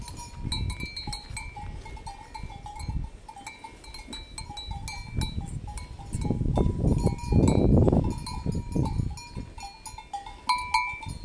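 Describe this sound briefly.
Cattle feeding from basins, with repeated clinks and short ringing tones, and a low rumble that swells and fades several times.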